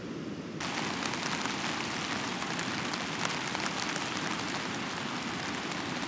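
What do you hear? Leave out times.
Steady hiss of rain falling on a tent's thin fabric, heard from inside the tent during a short shower.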